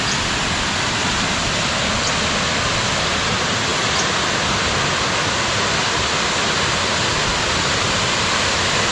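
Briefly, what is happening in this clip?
Steady rushing of a low waterfall spilling over rock ledges into a pool, getting slightly louder as it comes closer.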